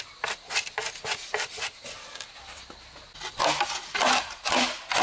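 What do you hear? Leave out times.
Machete and knife blades cutting, shaving and splitting bamboo: a long run of short, sharp cuts and scrapes, irregular and often in quick flurries.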